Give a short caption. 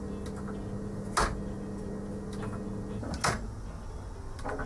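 Scrap-built pendulum clock's clothes-peg escapement ticking.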